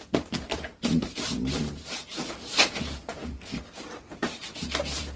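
Paper towel rubbing and dabbing acrylic paint on watercolour paper: irregular scratchy strokes, the sharpest about two and a half seconds in.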